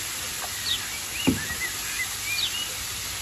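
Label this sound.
frying food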